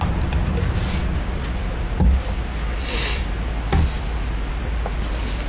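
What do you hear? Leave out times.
A few light knocks and clicks of paint bottles and cups being handled and set down on a work surface.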